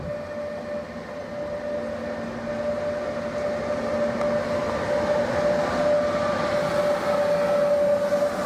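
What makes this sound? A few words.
train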